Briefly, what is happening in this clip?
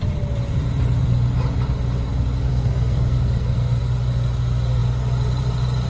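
Diesel engine of a CASE tandem-drum road roller running steadily as it works across loose soil, a loud low drone.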